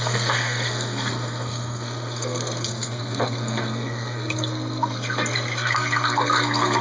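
Electric submersible sump pump running with a steady low hum as it pumps water out of the pit, with water trickling and splashing in the basin.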